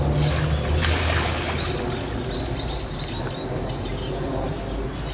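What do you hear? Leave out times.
Small birds chirping with short high calls throughout.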